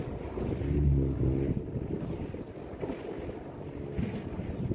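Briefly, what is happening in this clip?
Wind buffeting the microphone over sea waves breaking against a concrete seawall.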